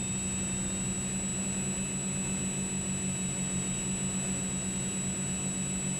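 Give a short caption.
Quadcopter drone's electric motors and propellers whining steadily in flight, heard close up as from the drone's own microphone, with a constant high whistle above.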